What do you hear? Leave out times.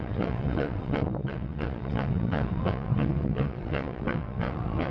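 Narrow-gauge passenger train rolling along the track.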